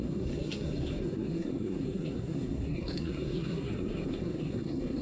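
Rural outdoor ambience: a steady low background rumble with faint, scattered short bird chirps.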